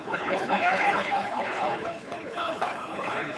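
Several people talking over one another: the chatter of spectators standing by the pitch, with no single voice clear.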